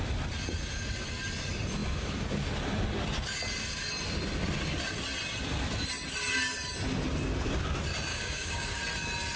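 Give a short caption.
Loaded open-top coal cars of a freight train rolling past on a curve: a steady rumble of steel wheels on the rails, with high-pitched wheel-flange squeal coming and going over it.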